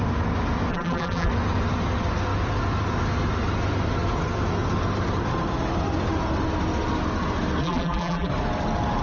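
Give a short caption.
Bizon combine harvester's SW 400 six-cylinder diesel engine running steadily, a dense mechanical din with a deep rumble.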